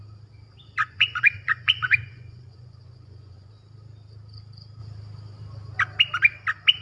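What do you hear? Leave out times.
Caged decoy songbird.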